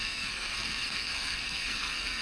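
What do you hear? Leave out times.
Steady background hiss with faint handling sounds from hands moving over the crocheted fabric.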